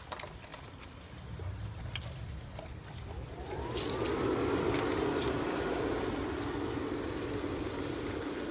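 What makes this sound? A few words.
blower fan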